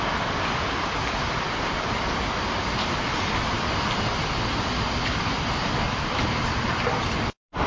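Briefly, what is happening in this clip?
Steady background noise of road traffic carried into an open-sided station concourse.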